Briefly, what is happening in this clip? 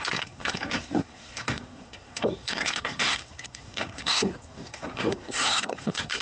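Irregular clicks, clinks and knocks of screws and a metal corner bracket being handled and set into a wooden stand.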